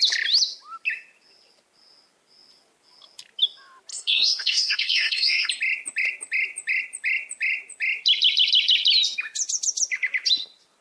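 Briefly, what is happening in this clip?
Birds singing: a long held whistled note.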